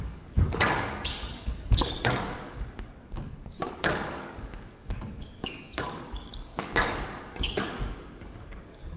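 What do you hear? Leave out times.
Squash rally.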